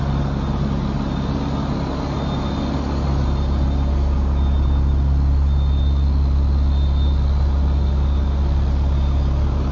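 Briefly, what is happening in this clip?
Semi truck's diesel engine running steadily while the truck drives, a constant low drone.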